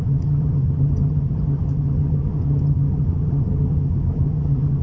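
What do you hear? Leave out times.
Steady low rumble of a car driving, heard from inside the cabin: road and engine noise.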